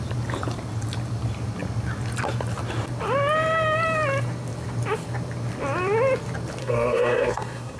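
Newborn boxer puppy crying: four high squealing cries from about three seconds in, the first held steady and the later ones wavering in pitch. A single sharp tap comes just before them, over a steady low hum.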